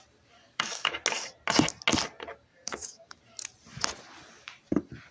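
A run of irregular short, sharp clicks and knocks, about a dozen, unevenly spaced with quiet gaps between them.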